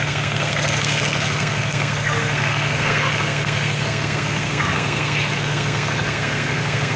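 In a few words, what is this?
engine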